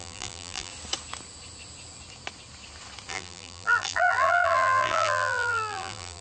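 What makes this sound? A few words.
rooster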